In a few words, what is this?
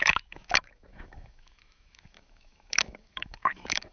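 water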